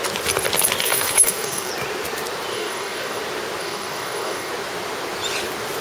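Weimaraner shaking itself off, its ears flapping against its head in a rapid run of slaps for about a second and a half.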